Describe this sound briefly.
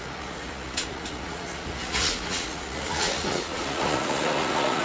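Inside a moving NJ Transit commuter train: a steady rumble of the ride, with a few clicks of the wheels over rail joints.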